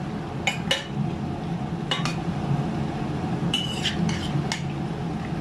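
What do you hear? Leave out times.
Metal spoon stirring food in a stainless steel pot, scraping and clinking against its sides in irregular knocks, some with a short metallic ring.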